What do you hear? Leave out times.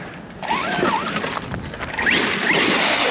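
ARRMA Outcast 4S brushless RC truck revving in several short bursts, its motor whine rising and falling, with a rush of tyres churning through tall dry weeds and dirt as the truck struggles to push through.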